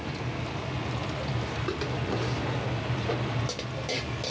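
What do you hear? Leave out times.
Food frying in a wok over a gas burner, with a steady low roar and occasional short metal clanks of utensils on the pan.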